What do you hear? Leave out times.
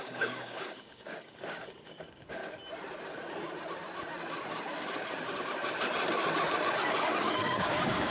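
Electric motors and geared drivetrains of Axial and Tamiya CC01 RC scale crawlers whining as they climb a slope, growing steadily louder as they come closer.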